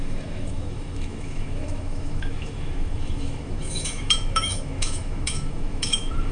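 Saffron-soaked milk trickling faintly from a ceramic bowl onto rice. From about three and a half seconds in comes a run of sharp clinks, two or three a second, as a metal fork scrapes and taps the bowl to empty it.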